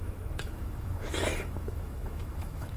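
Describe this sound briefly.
Close-up eating sounds from eba with slimy okro-melon soup eaten by hand: scattered wet mouth clicks and smacks.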